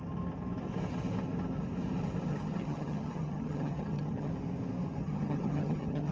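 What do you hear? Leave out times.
Steady low drone of heavy diesel earthmoving machinery: a Hitachi hydraulic excavator running as it digs, with a Komatsu D85SS bulldozer close by.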